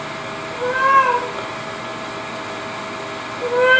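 Domestic cat meowing twice, faintly, each call about half a second long and rising then falling in pitch, one about a second in and one near the end. The cat is calling, which the owner takes as calling about another cat.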